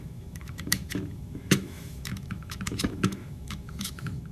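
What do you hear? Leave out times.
Irregular small clicks and taps of metal parts being handled: the scale's mount clamp being seated on the microscope stage and its screws turned in by hand.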